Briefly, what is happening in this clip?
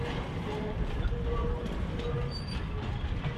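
Hunslet tank locomotive Y542 and its passenger cars running along the track, wheels clicking over rail joints under a steady rumble, with short squeals coming and going.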